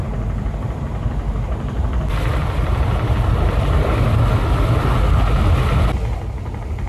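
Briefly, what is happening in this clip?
Steady low rumble of a river cruise ship under way, mostly engine and vessel noise.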